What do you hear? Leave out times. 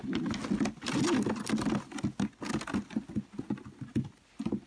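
Pigeons shuffling and scrabbling inside a wooden-slatted transport basket while the basket's slat lid is lifted and handled, giving a dense run of clicks, knocks and rattles of wood.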